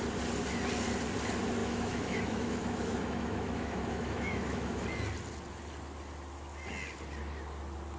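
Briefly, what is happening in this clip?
Cargo ship Fingal's engine running with a low, steady rumble as it reverses.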